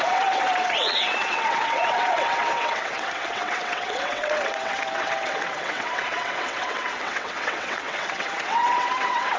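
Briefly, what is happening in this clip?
Theatre audience applauding, with scattered voices calling out and whooping over the clapping.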